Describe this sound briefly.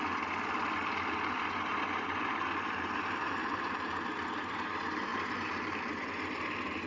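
Portable concrete mixer's engine running steadily, the drum turning during the pour.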